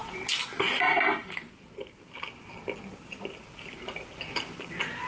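A glass of ice water set down on a marble tabletop: a sharp click, then the ice clinking and rattling in the glass for about half a second. Faint small chewing and mouth sounds follow.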